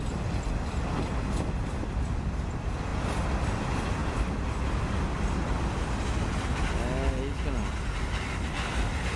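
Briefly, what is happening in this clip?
Freight train boxcars rolling past, a steady rumble of wheels on the rails.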